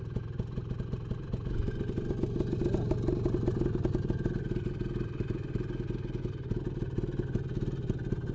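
Off-road motorcycle engine running under throttle in a muddy, water-filled rut. The revs rise about one and a half seconds in, hold for a couple of seconds, then ease back.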